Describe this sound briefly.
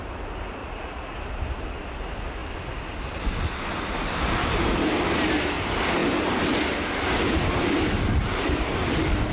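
JR Central 313 series electric multiple unit passing at about 115 km/h.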